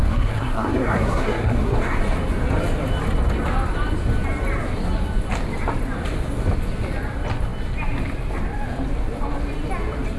Taipei Main Station, Taiwan - soundwalk
From the train station platform, Direction to MRT station, walking in the Station
Please turn up the volume
Binaural recordings, Zoom H4n+ Soundman OKM II
24 February 2014, ~21:00